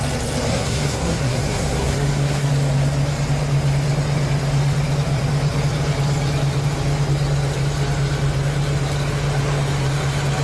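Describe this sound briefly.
Classic American cars' engines running at low speed as the cars cruise slowly past one after another, with a steady low engine drone throughout.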